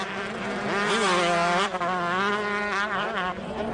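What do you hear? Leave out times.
Motocross dirt bike engines revving hard, their pitch rising and falling with the throttle, several engines overlapping.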